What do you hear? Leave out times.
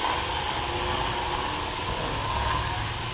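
A car engine running steadily.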